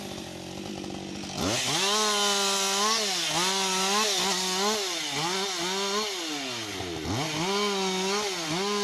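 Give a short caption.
Husqvarna 562XP two-stroke chainsaw at high revs, cutting branches off a broken fallen tree, its engine pitch dipping under load and recovering again and again.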